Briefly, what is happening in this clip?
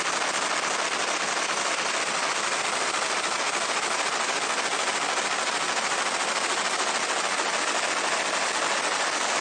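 Fiber laser engraver marking a steel Glock 19 slide: a steady, rapid crackling hiss as the beam ablates the metal, unbroken throughout.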